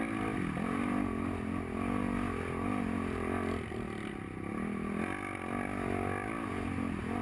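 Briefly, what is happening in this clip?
Yamaha ATV engine revving up and easing off again and again while riding through soft sand.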